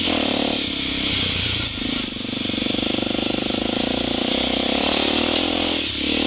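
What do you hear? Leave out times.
Honda dual-sport motorcycle engine heard from the rider's seat.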